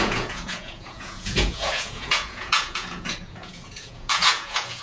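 Irregular knocks, rattles and scrapes of an aluminium-framed glass sliding-door panel being handled and fitted into its overhead track, with a cluster of sharper clacks near the end.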